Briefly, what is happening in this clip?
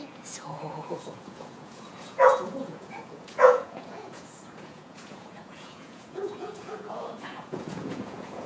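A small dog barking.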